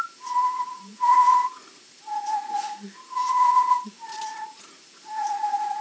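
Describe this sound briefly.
A person whistling a string of about eight short, steady notes at slightly different pitches, the first one the highest, with breath audible.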